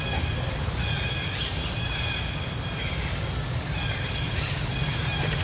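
Outdoor ambience: a steady low rumble with faint high chirping calls that repeat every second or so, and a few soft clicks.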